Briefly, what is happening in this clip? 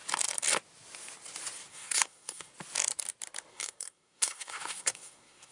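Paper booklets being handled: rustling, sliding and sharp paper snaps as pages are flipped and the books are moved about on a table.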